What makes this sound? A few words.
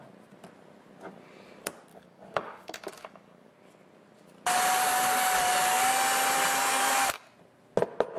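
power tool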